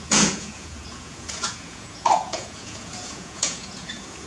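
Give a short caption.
A spoon and a plastic baby feeding bottle clinking and clicking as formula powder is spooned in and the bottle is handled: about six short taps.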